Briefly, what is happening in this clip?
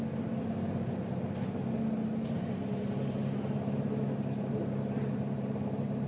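Engine of a 2012 Nova Bus LFS articulated city bus, heard from inside the passenger cabin.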